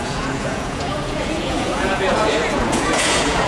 Sinsing, Kaohsiung - Formosa Boulevard Station